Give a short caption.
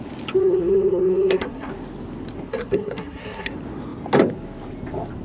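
Hollow knocks and clatters of fishing gear and a rod against the aluminum hull of a small jon boat, with a steady wash of wind and water underneath.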